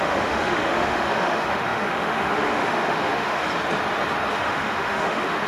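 Tracked CAT excavator's diesel engine running steadily, heard from some distance as an even rumble and hiss, with no cutting or crunching of metal.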